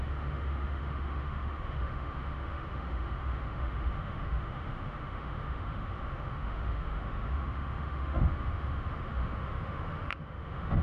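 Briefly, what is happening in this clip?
A vehicle engine idling steadily.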